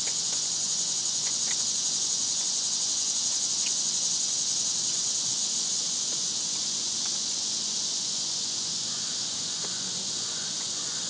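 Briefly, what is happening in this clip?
Steady, high-pitched buzzing of an insect chorus.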